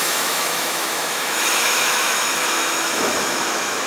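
New York City subway train at a station stop, with a sudden loud air hiss that starts at once and carries on steadily as the train begins to pull out. About a second and a half in the hiss grows louder and a high steady whine joins it.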